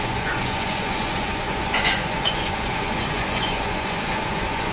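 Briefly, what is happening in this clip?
Egg, vegetables and rice stir-frying in a carbon-steel wok on a commercial gas range: sizzling over a steady burner roar, with a scattered clatter of the metal ladle.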